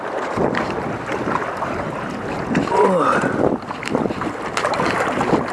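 Small lake waves washing and splashing against concrete blocks at the water's edge, with wind on the microphone. About halfway through there is a brief rising cry.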